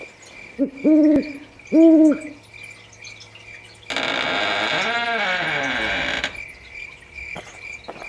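An owl hooting twice, about a second apart, over crickets chirping steadily. Then a hissing sound with tones gliding down in pitch lasts about two and a half seconds.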